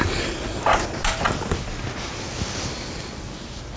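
A sharp click of a switch being flipped a little over a second in, with a softer knock just before it and faint handling noise around it.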